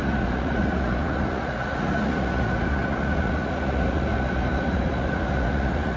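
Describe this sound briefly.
Steady whine and rumble of jet airliners standing on the apron, holding an even pitch.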